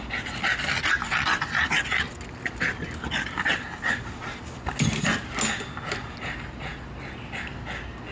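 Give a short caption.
A small short-muzzled dog panting hard as it plays, with many short knocks and clatters scattered through as it jumps at the tetherball and its plastic pole base.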